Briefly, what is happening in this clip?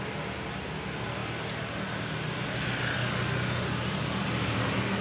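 An engine idling steadily.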